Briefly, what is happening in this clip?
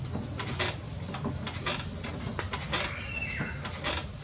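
Electric potter's wheel running with a low steady hum.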